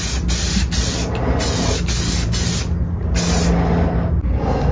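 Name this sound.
spray can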